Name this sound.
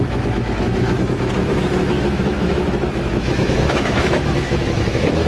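rally car engine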